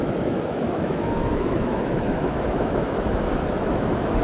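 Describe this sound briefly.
Steady rushing of river water flowing over riffles.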